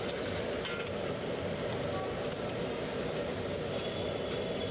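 Puri deep-frying in a wok of hot oil, a steady, loud rushing sizzle as the bread balloons up under a slotted spoon.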